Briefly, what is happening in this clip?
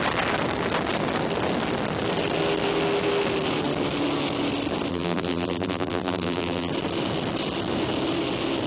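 Motorboat engine running steadily while under way, with wind and rushing water.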